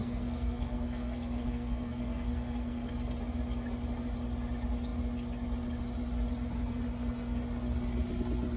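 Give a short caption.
Water trickling and splashing into an aquarium sump, over a steady low hum from the pumps.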